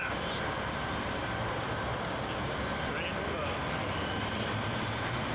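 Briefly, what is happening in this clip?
Steady outdoor city background noise with faint, distant voices.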